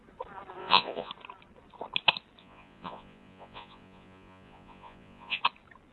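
A man drinking noisily from a mug: scattered gulps and wet mouth noises with light clicks, and a short throaty gulp about a second in.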